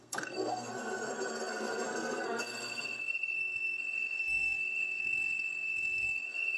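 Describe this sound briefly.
Metal lathe facing a cast indexing wheel under automatic feed.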